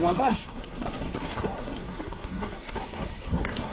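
Mountain bike rolling over a dirt trail: tyre noise and scattered rattles and clicks from the bike, with wind on the helmet-camera microphone.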